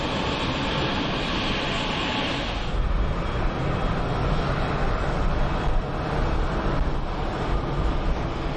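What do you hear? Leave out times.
Jet airliner's turbofan engines at taxi power passing close, a steady whine over a broad rush.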